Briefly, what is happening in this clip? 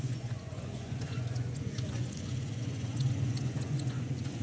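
Water trickling from a plastic bottle into a cupped hand while a puppy laps at it, with small wet ticks. A steady low hum runs underneath.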